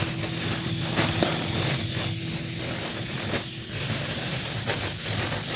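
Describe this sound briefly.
Plastic shopping bags rustling and crinkling as groceries and leafy greens are pulled out of them, in irregular scrapes and crackles.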